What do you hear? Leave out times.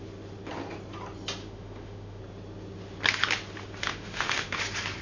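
Crumpled brown packing paper crinkling and a plastic stencil shifting on it as hands position the stencil over photographic paper.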